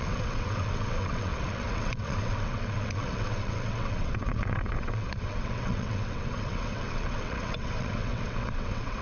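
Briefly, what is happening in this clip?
Steady road and engine noise of a car driving, heard from inside the cabin, with a few faint ticks.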